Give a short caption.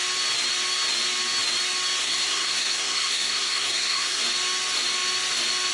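Powered grease gun running steadily, a constant motor whine with a faint regular pulse, pumping grease into the excavator's track tensioner cylinder to take up track slack.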